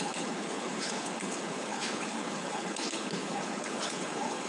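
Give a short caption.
Scattered, irregular clicks of a computer keyboard and mouse as figures are typed into a spreadsheet-like form, over a steady low hiss.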